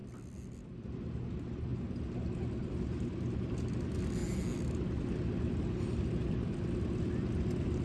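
Boat outboard motor running steadily, growing louder a second or two in and then holding an even hum.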